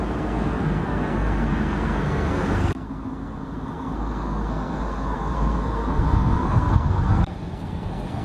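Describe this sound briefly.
Diesel single-deck bus engines running in a bus station, in several short takes joined by sudden cuts.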